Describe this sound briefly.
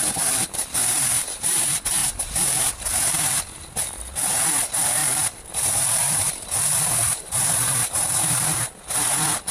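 Saw cutting dead birch trunk and branches: repeated short bursts of cutting noise with brief pauses between them, run fast as the work is sped up.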